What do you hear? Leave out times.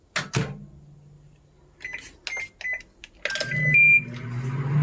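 A microwave oven door is handled with a few knocks and clicks, and the microwave beeps several short times.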